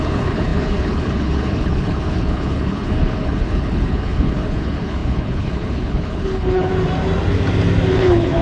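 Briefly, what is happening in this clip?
Diesel engines of road-paving machines, a pneumatic-tyred roller and a skid-steer loader, running.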